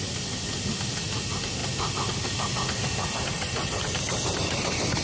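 Live-steam ride-on scale model of a Southern Pacific Daylight locomotive passing close, hissing steam over a low rumble of its wheels on the track, with short clicks, growing slightly louder as it nears.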